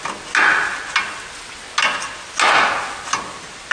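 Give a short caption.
Ratchet wrench clicking in short strokes as a ball joint nut is backed off the steering spindle.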